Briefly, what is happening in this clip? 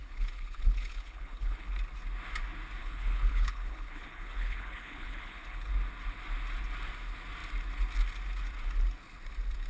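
Mountain bike rolling down a dirt and gravel trail: a steady hiss of tyres on loose ground, with occasional knocks and rattles over bumps. Wind buffets the camera microphone in a fluctuating low rumble.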